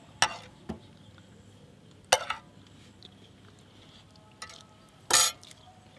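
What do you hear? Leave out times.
Steel spoons clinking and scraping against a bowl while scooping out thick dragon fruit jam.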